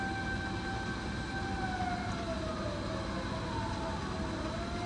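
Siren of a Japanese fire-department rescue truck wailing: a held tone that slowly sinks in pitch around three to four seconds in and climbs back up, over the low hum of traffic.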